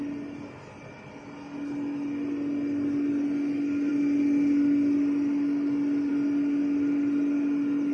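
Automatic steam mawa kettle's motor-driven stirrer running, a steady hum. The hum drops away for about a second near the start and then comes back.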